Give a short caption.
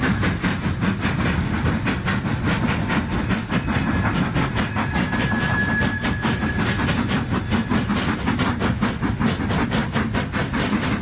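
Steam tank locomotives working hard with a loaded train of wagons: a rapid, continuous run of exhaust beats over the rumble of the train.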